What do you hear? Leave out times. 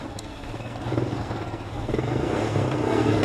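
Honda ATV engine running as the quad is ridden through mud.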